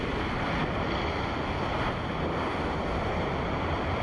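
Steady rush of water streaming down a waterslide chute during a ride, mixed with air noise.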